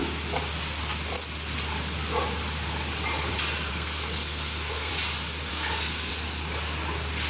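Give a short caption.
Power sprayer hissing steadily as it mists disinfectant over sows in their crates, with a steady low hum beneath.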